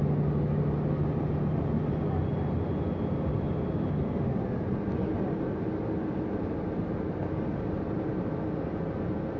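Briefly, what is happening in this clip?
Inside a moving New Flyer XN60 articulated natural-gas bus: steady engine and drivetrain drone with road rumble. Faint whining tones slide up and down in pitch as the bus changes speed.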